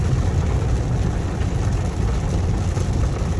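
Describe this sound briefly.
Steady noise inside a car's cabin while driving in heavy rain on a wet road: engine, tyres on standing water and rain on the body and windscreen.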